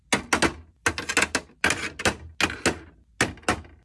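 Skincare jars and pump bottles set down and shuffled into a clear acrylic drawer organizer: a quick series of hard clacks and taps, several a second, in uneven clusters.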